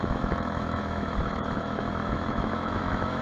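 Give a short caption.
Onboard sound of a Briggs & Stratton LO 206 four-stroke kart engine running at racing speed. Its pitch repeatedly rises and falls as the kart accelerates and backs off around the oval.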